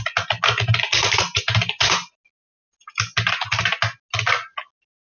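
Typing on a computer keyboard: a fast run of keystrokes for about two seconds, a pause of about a second, then a second, shorter run.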